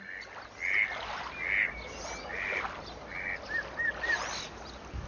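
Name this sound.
duck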